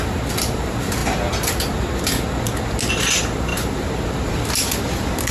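Kitchen shears snipping through the thick shells of cooked Alaskan king crab legs: a series of short, sharp crunching cuts at irregular intervals, over a steady low background hum.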